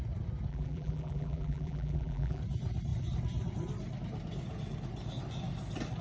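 Several Harley-Davidson bagger motorcycles idling together, their V-twin engines making a steady, loud low rumble.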